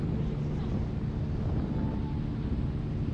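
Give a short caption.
Wind buffeting the microphone over the steady drone of a bay boat's outboard motor running at speed, with water rushing along the hull.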